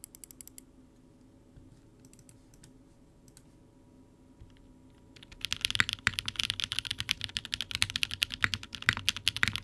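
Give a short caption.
Typing on a WK Lilac CW60 60% custom mechanical keyboard with a half polycarbonate plate, no foam, lubed L&F Techno Violet switches and GMK keycaps. A few scattered keystrokes come first.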